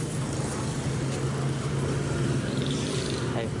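Busy street ambience dominated by a steady, low engine hum, with faint background voices.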